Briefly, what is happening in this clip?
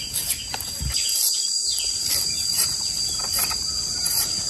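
Insects droning steadily at a high pitch, with irregular sharp clicks and cracks throughout from a knife cutting and peeling the tough husks off fresh bamboo shoots.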